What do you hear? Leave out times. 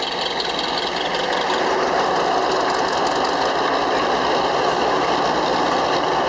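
Northwest Model 6 cable shovel with mechanical controls working a dig cycle: its diesel engine running under load with a dense, steady mechanical din from the machinery as the dipper digs, lifts loaded and is lowered again.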